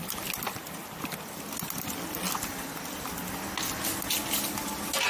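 Electric bike being ridden, heard from a camera mounted on it: scattered clicks and rattles over a low steady hum, with a loud burst of noise about five seconds in.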